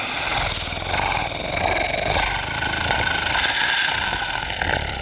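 A continuous, deep, rough animal growl, held without a break.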